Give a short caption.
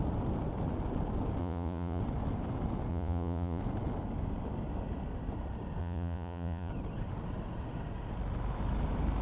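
Motorcycle ride at road speed.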